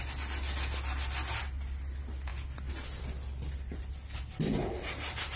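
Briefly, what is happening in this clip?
Sandpaper rubbed by hand over a pine bed frame in quick, rhythmic back-and-forth strokes, stopping briefly a few times.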